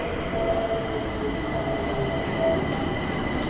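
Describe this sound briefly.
Yellow Berlin U-Bahn train running across the Oberbaum Bridge: a steady rumble of wheels on rails.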